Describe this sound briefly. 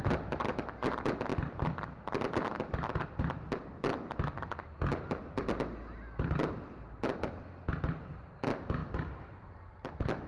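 Loud aerial fireworks display: a dense, unbroken run of bangs and crackling pops.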